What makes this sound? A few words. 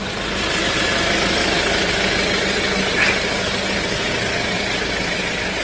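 van engine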